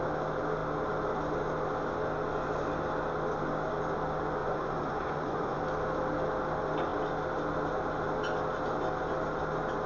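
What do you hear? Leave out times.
Steady hum and rush of a ventilation fan, with a few faint clicks and taps from handling the vanity light fixture overhead.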